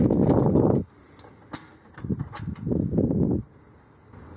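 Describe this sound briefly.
Small metallic clicks and taps as fingers work a retaining clip off a turbo wastegate actuator rod.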